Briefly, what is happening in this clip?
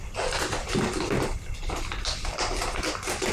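Plastic kit parts bags being handled and pulled apart: a string of faint, irregular crinkles and clicks.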